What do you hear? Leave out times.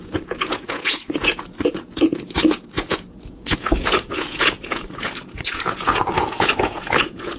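Close-miked chewing and crunching of sauced fried meat dipped in melted cheese: a dense, irregular stream of crunches and bites, with a few brief murmurs between mouthfuls.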